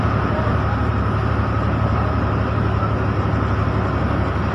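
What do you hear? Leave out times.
Interior of a bus driving through heavy rain.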